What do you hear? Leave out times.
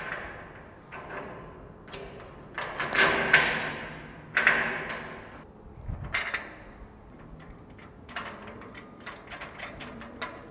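Scattered metal clinks and knocks as carriage bolts and a washer plate are fitted through a steel container door.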